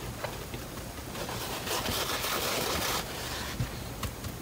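Paintbrush bristles dabbing and scrubbing in acrylic paint: a quick run of soft, scratchy dabs lasting about a second and a half, near the middle. Otherwise near silence.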